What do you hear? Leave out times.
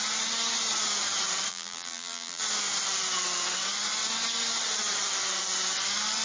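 Two light clicks.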